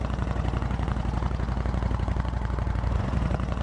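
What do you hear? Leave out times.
A V4 engine idling steadily, with a fast, even beat of firing pulses.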